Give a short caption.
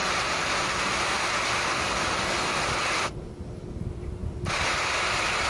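Water hissing out of a small irrigation mister nozzle as a fine spray.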